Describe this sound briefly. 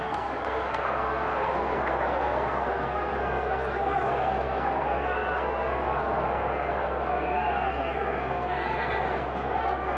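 Ballpark crowd noise: a steady murmur of many fans with some clapping and a few scattered shouts.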